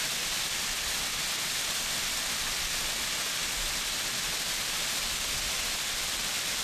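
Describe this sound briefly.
Steady rushing hiss of water pouring down a partly frozen waterfall and its stream.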